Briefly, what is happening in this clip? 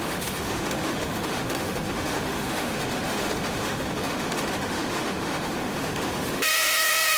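Steady wind rushing and buffeting on the microphone over open water.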